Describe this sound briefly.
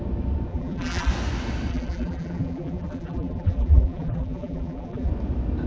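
Seibu 2000 series electric train heard from on board.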